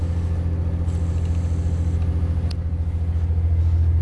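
Underfloor diesel engine of a Class 168 Turbostar diesel multiple unit, heard inside the carriage: a steady low throbbing hum that grows louder in the last second or so as the train powers up to pull away. A single sharp click sounds about halfway through.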